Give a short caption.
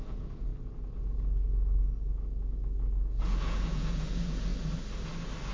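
Automatic car wash heard from inside the car: a steady low rumble.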